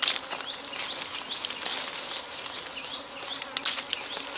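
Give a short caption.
Scissors snipping through lime stems: a few sharp, scattered snips.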